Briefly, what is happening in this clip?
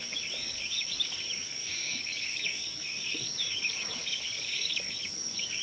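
Steady daytime insect chorus: a dense, shrill chirring with two constant high-pitched whines above it, and faint bird calls mixed in.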